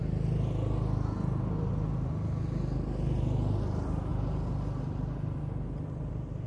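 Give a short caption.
A motor vehicle passing on the road.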